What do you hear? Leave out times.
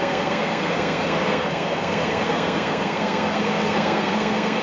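Cabin noise of a KiHa 32 diesel railcar under way: the engine and wheels make a steady running noise with a low steady hum.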